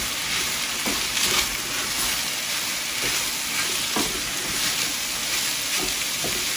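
Pearl barley, mushrooms and vegetables sizzling steadily in a stainless steel sauté pan as they are stirred. A spoon scrapes across the pan bottom in a handful of short strokes, loosening the bits stuck there.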